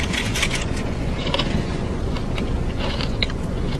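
A bite into a burger and chewing, with short crinkles of its paper wrapper, over the steady low hum of a car's cabin.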